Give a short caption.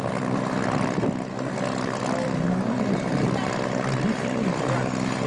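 Light propeller aircraft's piston engine running steadily close by, a constant drone.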